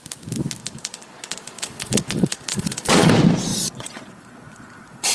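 A Cobra 6 firecracker exploding about two and a half seconds in: one very loud sharp bang that dies away over most of a second. Small scattered ticks and crackles come before it, and near the end a steady rushing noise starts suddenly.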